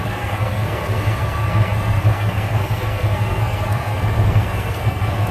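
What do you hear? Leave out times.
Car driving slowly, a steady low engine and road rumble.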